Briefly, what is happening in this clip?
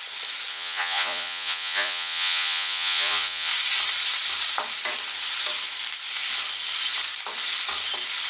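Sliced onions, green chillies, ginger and garlic sizzling in hot oil in a non-stick wok while a spatula stirs them, with scattered scrapes and taps of the spatula against the pan. The onions are being sautéed until they soften.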